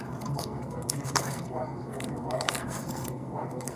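Homemade slime being squished and stretched by hand, giving faint, scattered sticky clicks and crackles.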